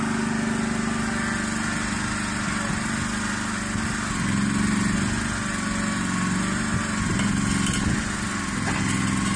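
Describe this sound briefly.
Komatsu PC01 mini excavator's small engine running steadily while the boom and bucket are worked, briefly louder a few times.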